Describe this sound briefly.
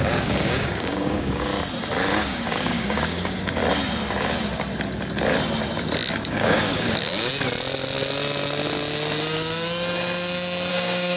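Tuned two-stroke scooter engine, typical of a big-bore Honda Dio.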